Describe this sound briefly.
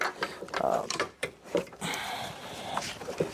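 Irregular clicks and light metallic knocks of a hand tool working bolts and clips loose on a car's dismantled front end.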